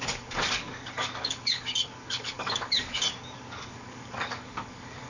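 Adult male zebra finch giving short, high beeping calls in the background, a string of them at irregular intervals that thins out after about three seconds.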